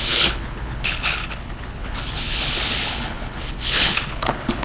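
Salt being sprinkled into a pressure cooker of soaked chickpeas: several soft hissing rustles, the longest about two seconds in, with a few small clicks and a sharp click near the end.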